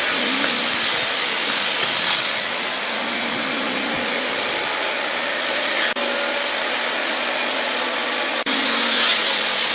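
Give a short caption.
Dekton handheld circular saw cutting through a wooden tabletop panel along a clamped straightedge.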